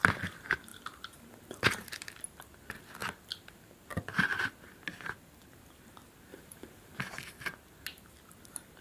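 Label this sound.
chewing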